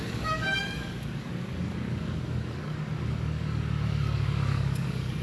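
Road traffic: a motor vehicle engine running close by, growing louder over the second half, with a short horn toot about half a second in.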